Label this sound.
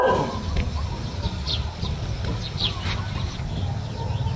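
animal call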